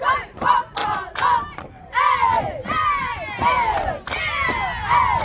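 A squad of girls shouting a cheer in unison: short rhythmic shouts with sharp hits in time for about two seconds, then longer drawn-out yells that fall in pitch.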